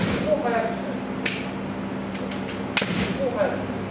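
Bamboo shinai cracking against kendo armour: three sharp strikes about a second and a half apart, with shouting voices between them.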